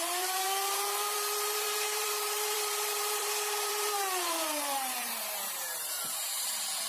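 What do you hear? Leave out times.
Electric hand mixer whipping egg whites and powdered sugar into a glaze in a stainless steel pot. After a few light clicks.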